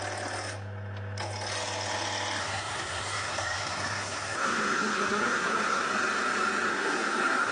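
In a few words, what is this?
wood lathe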